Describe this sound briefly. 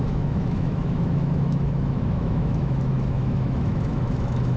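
Steady aircraft noise inside a Boeing 737-800's flight deck: engine and airflow noise with a low drone that shifts slightly in pitch.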